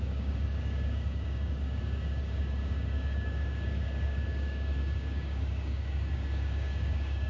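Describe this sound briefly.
Helicopter in flight heard from inside the cabin: a loud, steady low drone with a thin steady high whine over it.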